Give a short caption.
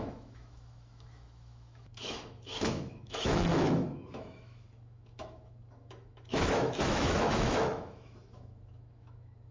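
Hammer nailing a blue plastic electrical box to an overhead wooden ceiling joist. A few blows come first.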